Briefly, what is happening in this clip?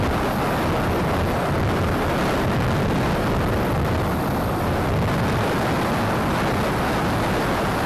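Heavy wind buffeting on the microphone of a wing-mirror-mounted GoPro on a moving Suzuki Burgman 400 scooter.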